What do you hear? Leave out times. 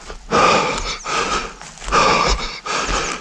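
A runner's heavy, rhythmic breathing, with steady, even breaths at running pace, close to the microphone.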